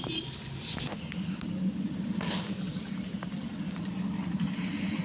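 High-pitched outdoor chirping, short calls repeated about every two-thirds of a second from about a second in, over a low steady hum. One sharp click about one and a half seconds in.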